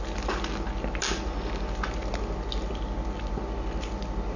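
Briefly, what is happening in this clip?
Close-miked wet eating sounds of a ripe, juicy East Indian mango being bitten and sucked off its seed by hand: scattered sharp lip smacks and squishes of soft pulp, over a steady low hum.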